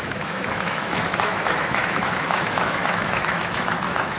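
Audience applause, a dense patter of many hands clapping, building about half a second in and easing off near the end.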